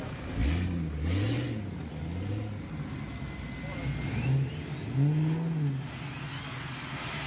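Off-road 4x4s driving past one after another, their engines revving up and down. In the last few seconds a high whistle glides up and falls away.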